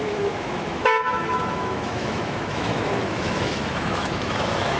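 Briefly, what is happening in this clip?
Road traffic passing close.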